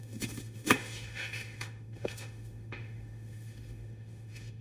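Crispy fried chicken tenders being cut and picked apart by hand on a plastic cutting board: light crunching and knocks, the loudest a sharp knock about a second in. A low steady hum runs underneath.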